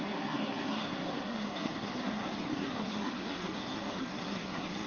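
John Deere combine harvester running close by, its diesel engine and threshing machinery giving a loud, steady noise with a low hum.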